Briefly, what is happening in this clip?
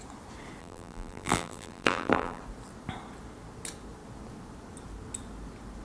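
Pliers and thin metal resistor leads clicking and clinking as the leads are wrapped around LED pins.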